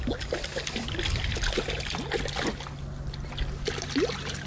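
Water sloshing and splashing among breakwater rocks as a small hooked jack thrashes at the surface, with scattered small irregular splashes and knocks over a steady low hum. A sharp click comes right at the end.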